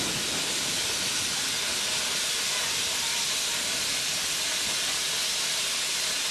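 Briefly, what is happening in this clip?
Steady loud hiss of steam escaping from the Neilson Reid 0-6-0 tank engine Lord Roberts.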